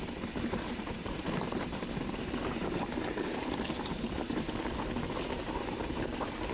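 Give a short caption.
Mountain bike riding over a loose gravel track: a steady rumble of tyres on stones with many small rattles and clicks from the bike throughout.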